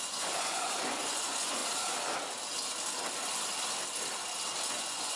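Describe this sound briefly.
Chain hoist rattling and clinking steadily as its hand chain is pulled hand over hand, with a few sharp knocks.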